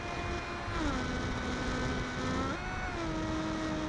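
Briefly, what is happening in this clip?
Electric motor and propeller of a Multiplex FunJet RC jet heard from a camera on the plane: a whine that steps up and down in pitch, over steady wind rush on the microphone.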